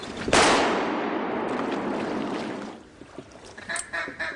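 Mallard-type duck quacking in a quick, even series of about four quacks a second, starting about three and a half seconds in. Before it, about half a second in, a sudden loud blast trails off into a rushing noise over the next two seconds.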